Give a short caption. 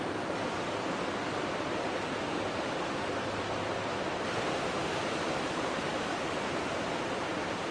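A river in flash flood.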